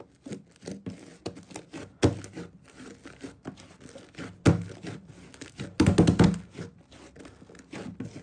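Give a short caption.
Hands pressing, stretching and kneading bubbly foam slime, making a dense run of crackling and popping as trapped air bubbles burst.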